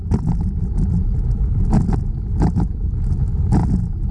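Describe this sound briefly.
Wind buffeting the microphone of a camera on a moving bicycle, with tyre and ride rumble: a loud, steady low rumble with many short clicks and knocks from bumps and rattles along the way.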